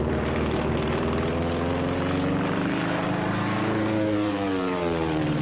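Propeller airplane engine droning steadily, its pitch rising and then falling about three and a half to four and a half seconds in.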